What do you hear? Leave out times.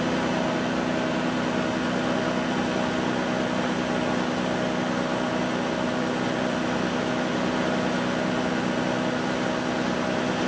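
Light aircraft's engine and propeller droning steadily in level cruise, with a rush of wind noise, heard on board.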